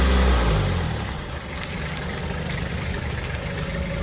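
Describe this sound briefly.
Toyota Hilux SR5 2.8 four-cylinder diesel engine revving under load in repeated surges as the pickup works over loose dirt mounds.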